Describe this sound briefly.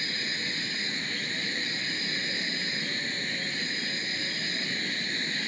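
Night-time chorus of crickets and other insects: a dense, steady shrill drone at several pitches.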